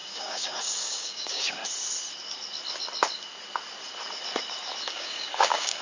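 Crickets and other night insects chirping: a steady high trill under a rapid pulsed chirping that runs on without a break. A few sharp clicks come through about three seconds in and again near the end.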